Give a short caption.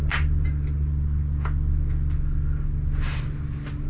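Hardware and tools being handled: a few scattered light clinks and knocks.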